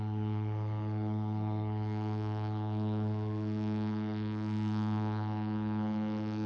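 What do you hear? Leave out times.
Cruise ship horn sounding one long, low, steady blast.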